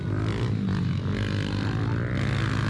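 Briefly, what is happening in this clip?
Several pit bikes racing, their small single-cylinder engines revving up and easing off over and over without a break.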